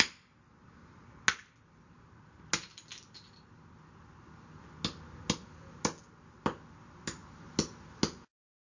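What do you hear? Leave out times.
A hammer striking oyster shells on a concrete slab, pulverizing them into small fragments.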